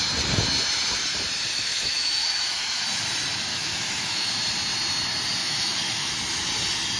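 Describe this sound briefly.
TS-11 Iskra's single SO-3 turbojet running during an engine test: a steady rushing jet noise with a high whine.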